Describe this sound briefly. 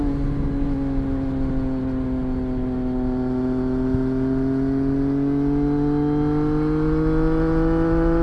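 Triumph Street Triple RS's 765 cc three-cylinder engine running through an aftermarket SC-Project S1 exhaust while riding.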